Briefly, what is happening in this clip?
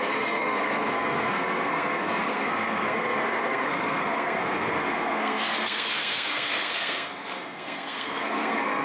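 Aluminium grill-making machine running, its roller of slitting discs cutting an aluminium strip into grill mesh: a loud, steady mechanical clatter.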